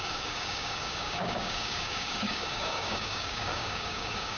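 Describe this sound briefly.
Great Western 5101-class 2-6-2T tank engine No. 5199 moving slowly, with a steady hiss of steam.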